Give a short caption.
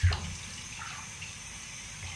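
Water splashing and sloshing in a plastic basin as hands scoop it over a wet chihuahua and rub its coat.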